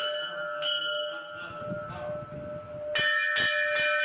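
Hanging brass temple bells struck by their clappers, each strike leaving a long steady ringing tone; two strikes near the start, a lull of about two seconds, then four quick strikes near the end.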